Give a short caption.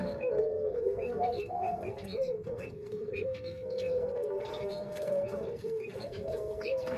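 Ringneck doves cooing without a break, one rise-and-fall coo after another with several birds overlapping, and faint high chirps running through it.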